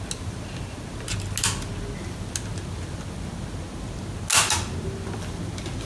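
Metal clicks from a vintage Werkstätten Dresden folding bellows camera being handled: a single click about a second in, then a louder double click about halfway through.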